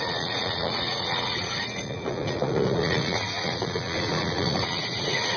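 Freight train boxcars rolling past, their steel wheels running on the rails with a steady noise that dips slightly about two seconds in.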